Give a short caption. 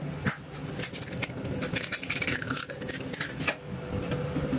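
Metal utensil clinking and scraping against a cooking pan as eggs are worked in a little hot oil, in many quick, irregular knocks.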